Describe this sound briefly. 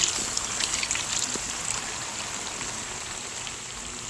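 Coconut milk poured from a plastic bowl into a wide metal wok, a steady trickle and splash.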